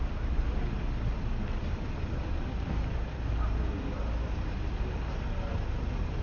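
Street ambience: a steady low rumble of city traffic with faint voices of people nearby.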